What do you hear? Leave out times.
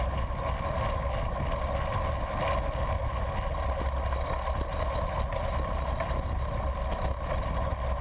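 Steady rush of wind on the microphone with road noise from a recumbent trike ridden fast, near 30 mph, with a deep rumble underneath.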